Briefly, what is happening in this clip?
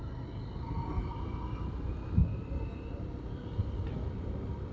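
Honda CBF150 motorcycle riding, its single-cylinder engine running under a steady rumble of engine and wind noise.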